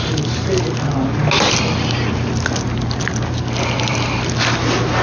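Dissecting scissors cutting into a fish's gill area, with one sharp snip about one and a half seconds in and a few fainter ticks and wet handling sounds after it, over a steady low hum.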